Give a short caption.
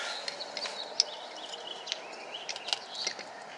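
A hammer striking a TEMCo TH0007 hammer-type lug crimper, crimping a copper 2/0 lug onto welding cable.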